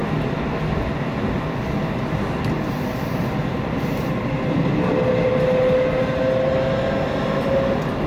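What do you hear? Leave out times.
Running noise inside a Tobu subway-through train, set 9152, with GTO-VVVF traction equipment: steady wheel-on-rail and tunnel rumble.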